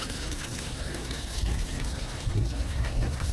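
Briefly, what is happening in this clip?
Water trickling and splashing.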